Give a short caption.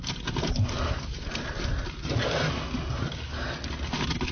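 A man grunting and breathing hard with effort as he reaches into a rock crevice to wiggle a lobster out by hand.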